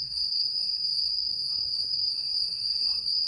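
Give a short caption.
Crickets chirping.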